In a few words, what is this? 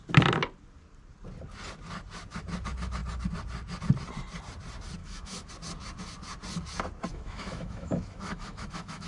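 rag rubbing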